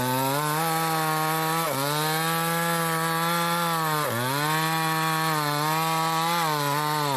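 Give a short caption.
New West 628 chainsaw with a 26-inch bar.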